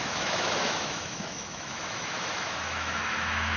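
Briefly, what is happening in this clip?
Small waves washing on a shore, swelling and easing.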